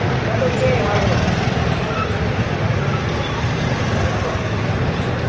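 Small scooter engines running as several motor scooters ride slowly past, over a steady street noise with indistinct voices.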